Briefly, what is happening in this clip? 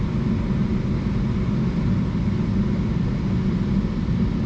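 Jet airliner cabin noise while taxiing: the engines running at low taxi power, heard from inside the cabin as a steady low rumble with a faint steady hum above it.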